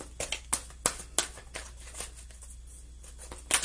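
A deck of tarot cards being handled and shuffled by hand: a run of sharp card snaps and flicks, a short lull, then a louder burst of snaps near the end.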